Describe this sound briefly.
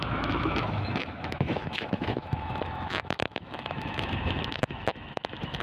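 Honda Shine motorcycle's single-cylinder engine running at a crawl, with road and wind noise.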